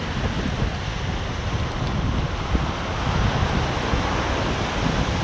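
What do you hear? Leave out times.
Ocean surf breaking and washing up a sandy beach, a steady rushing noise, with wind buffeting the microphone in an uneven low rumble.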